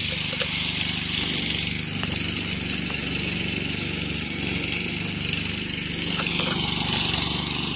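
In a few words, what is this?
engine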